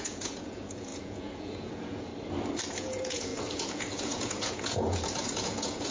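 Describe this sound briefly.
Metal wire whisk stirring a runny mixture in a ceramic bowl, its wires clicking and scraping rapidly against the bowl.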